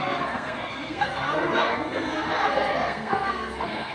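Indistinct chatter of several people talking at once, no single voice standing out.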